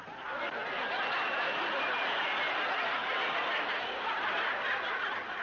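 Studio audience laughing, a continuous crowd laugh made of many overlapping voices.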